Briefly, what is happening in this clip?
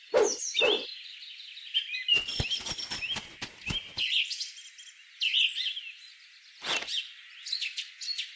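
Small birds chirping and tweeting throughout.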